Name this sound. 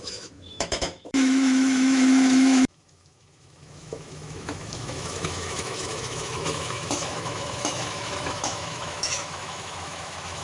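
mixer grinder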